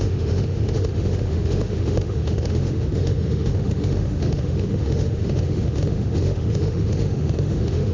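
Curtiss OX-5 V8 aero engine in the Luxior special running steadily at idle, heard close up from the car.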